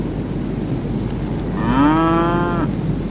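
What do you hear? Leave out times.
Cattle mooing.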